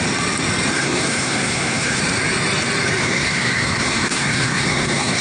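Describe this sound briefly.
RC4WD Timberwolf scale rock crawler's electric motor and gears whining steadily as it drives over leaf litter.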